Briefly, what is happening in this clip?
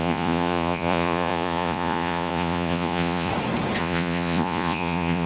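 Tennis racquets striking the ball during a baseline rally, a few sharp pops over a steady murmur of a stadium crowd.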